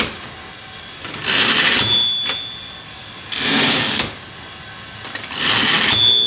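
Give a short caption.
Antique Remington manual typewriter.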